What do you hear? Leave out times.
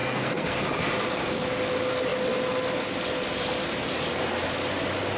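Heavy construction-site machinery running steadily while a mobile crane lifts a load, with a steady whine over the engine noise.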